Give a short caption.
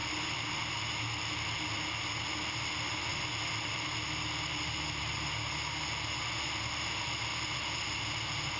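Steady drone of a Cessna 150M's four-cylinder Continental O-200 engine and propeller in flight, heard under a heavy, even wind rush from the camera sitting outside the aircraft in the airflow.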